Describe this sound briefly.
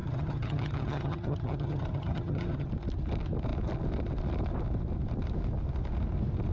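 Wind buffeting the microphone of a camera on a moving bicycle: a loud, steady low rumble with scattered faint clicks.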